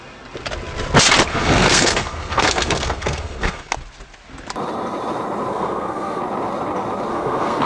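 Car crash heard through a dashboard camera: a cluster of loud crashing impacts about half a second in, followed by rattling knocks as the camera is thrown about. Then a steady rushing vehicle noise that grows louder near the end.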